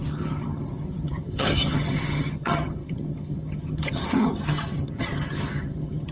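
Handling noises from a model vehicle being assembled: a wooden dowel axle scraping as it is pushed through a plastic straw, and a plastic wheel being pressed onto the dowel. A rustling scrape comes about one and a half seconds in, a click shortly after, and a few knocks near the middle.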